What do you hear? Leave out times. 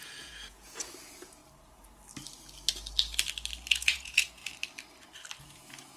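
Adhesive vinyl being weeded: a pointed pick lifts the excess black vinyl and it is peeled off its backing sheet.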